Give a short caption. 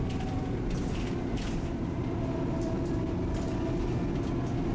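Cabin noise aboard a moving Neoplan/ELVO N4007 city bus: the engine note rises and falls as the bus speeds up and slows, over many small rattles and knocks from the body and fittings.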